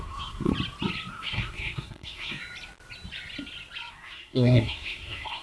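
Small birds chirping over and over, with a short low call about three-quarters of the way through.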